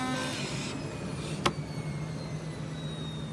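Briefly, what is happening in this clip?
CNC knife cutting machine working on polyester fibre acoustic board: a steady low machine hum throughout.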